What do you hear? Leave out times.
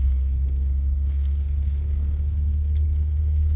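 Rain falling in an even hiss.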